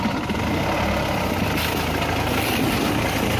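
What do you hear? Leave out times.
Mahindra Bolero's diesel engine running at low revs as the vehicle crawls over a rough, rocky off-road track.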